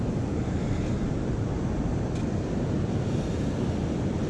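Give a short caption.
Steady low rumble of wind buffeting the microphone, mixed with the wash of ocean surf.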